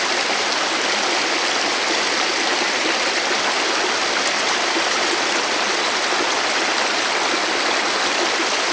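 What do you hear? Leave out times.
Stream water rushing, a steady loud hiss with no let-up.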